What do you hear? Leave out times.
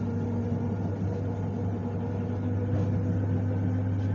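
ER9M electric train car running between stations, heard from inside the passenger saloon: a steady low hum with some higher steady tones over the rumble of the moving train.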